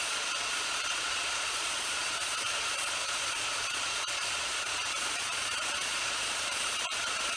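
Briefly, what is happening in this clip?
Cordless drill running steadily at speed, driving a line despooler that winds old 20 lb monofilament off a large Shimano reel spool: a steady high motor whine.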